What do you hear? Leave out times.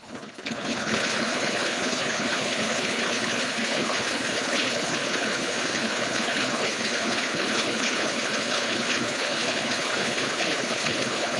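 Dog-powered wooden slat mill running under a running dog: a steady mechanical noise from the slats turning over the rollers.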